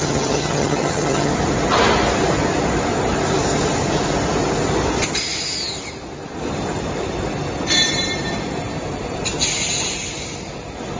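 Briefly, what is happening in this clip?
Machine-shop noise: metal-working machine tools running steadily, changing abruptly a few times.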